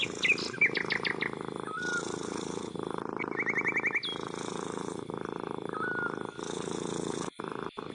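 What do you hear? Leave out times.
A domestic cat purring steadily.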